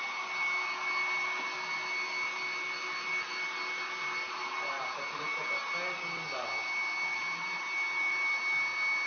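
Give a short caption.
Handheld hair dryer running steadily: a constant rush of air with a steady high whine.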